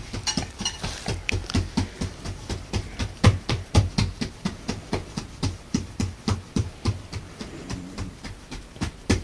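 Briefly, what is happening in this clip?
Knife slicing through mushrooms onto a plate.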